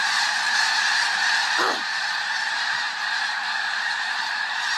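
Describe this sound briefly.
A huge flock of snow geese calling in flight, a dense, steady mass of overlapping honks.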